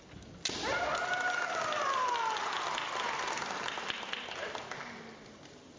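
A kendo strike: a bamboo shinai cracks sharply onto the opponent's armour, and at the same moment a fighter lets out a long, loud kiai shout that starts high and falls slowly in pitch over about three seconds.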